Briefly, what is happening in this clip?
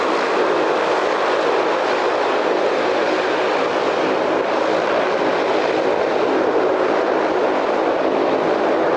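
Twin turboprop engines of an ATR-42-300 running at low power while it taxis on the runway after landing: a steady, loud propeller drone with a faint low hum of steady tones underneath.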